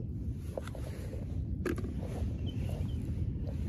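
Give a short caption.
Green mussel shells being crushed open by hand for bait.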